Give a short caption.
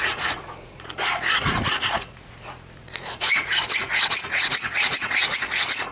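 Hand file rasping across the tips of a forked wrought-iron tongue clamped in a steel bench vise, shaping both tines evenly toward a near point.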